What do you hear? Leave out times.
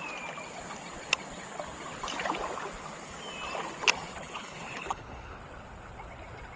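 River water flowing and gurgling around a wading angler.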